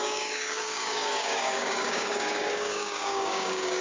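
Pro Truck race trucks running at speed on a short oval, engines at steady high revs, with the pitch of one dropping as it goes past about half a second in.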